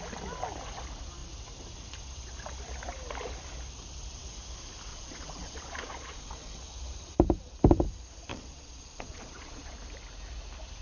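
Kayak paddling on calm water: paddle strokes in the water over a steady low rumble. About seven seconds in come two dull knocks close together, the loudest sounds.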